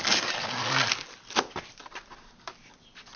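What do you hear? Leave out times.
A cardboard shipping box being cut open and unpacked by hand.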